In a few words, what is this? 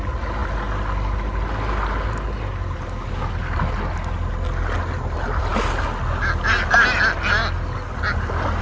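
seabird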